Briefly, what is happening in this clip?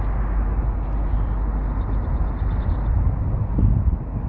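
Steady outdoor roadside noise: a constant low rumble under an even hiss, with no distinct events.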